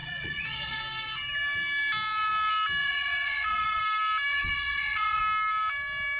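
Police van's two-tone siren, alternating evenly between a high and a low note about every three quarters of a second.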